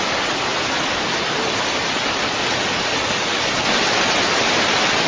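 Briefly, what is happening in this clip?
Steep mountain cascade rushing over rocks, a steady, even roar of white water.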